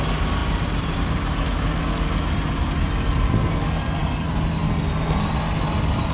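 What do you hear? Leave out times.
A farm tractor's diesel engine runs steadily.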